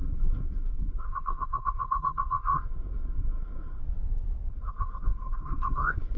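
Person whistling to call pigeons down: two runs of rapid short, even notes, each ending in a rising note, over a low wind rumble on the microphone.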